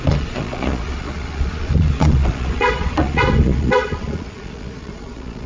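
Door of a 2024 Jeep Wrangler Rubicon X unlatched and opened, with its power running boards deploying under a low motor rumble and a heavy thud about two seconds in. A few short beeps follow about a second later.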